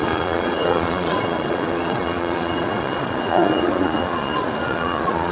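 Adelaide Metro 4000 class electric train pulling away and receding: a steady rumble of wheels on rail with a thin, steady high whine over it.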